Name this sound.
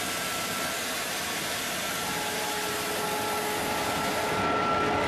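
diesel locomotive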